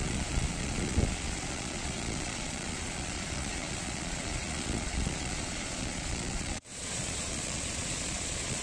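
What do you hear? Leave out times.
Athirappalli Falls, a large waterfall, rushing steadily as it pours into its plunge pool, with low surges now and then.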